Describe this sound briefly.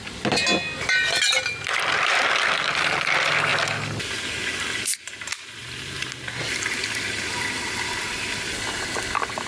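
Chicken deep-frying in oil at about 170 °C, a steady sizzling hiss.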